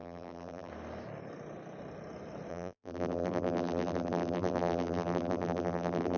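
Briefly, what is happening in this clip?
Motorcycle riding at speed, heard from the rider's seat.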